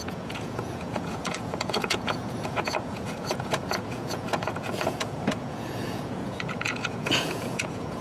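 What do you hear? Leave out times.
Scattered light clicks and rattles of plastic and metal parts being handled as a replacement ignition coil is fitted onto its bracket in an engine bay.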